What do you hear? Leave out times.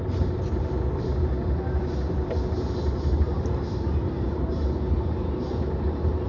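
Steady low rumble inside a car's cabin while it idles in stopped traffic, with muffled voices from outside and scattered light clicks.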